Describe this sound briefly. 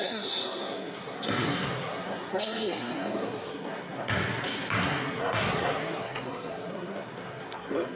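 Basketball game sounds in a large gym: a ball bouncing on the hardwood, short high sneaker squeaks and players' voices, echoing in the hall.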